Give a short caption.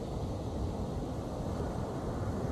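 Steady rushing of wind and surf at the shore.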